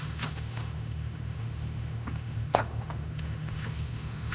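A freshly caught fish flapping on wet grass and being handled: a few irregular wet slaps and rustles, with one sharp slap about two and a half seconds in.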